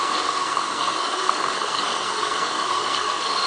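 Small 1930s steam turbine running on steam at about 55 psi: a steady hiss of steam with a constant high whine held at one pitch.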